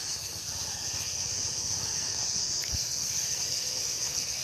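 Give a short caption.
Insects droning in a steady, high-pitched chorus.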